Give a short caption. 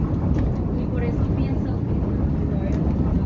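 Interior of a CTA 2600-series 'L' car running between stations: a steady rumble of wheels on the rails with a faint, even whine over it.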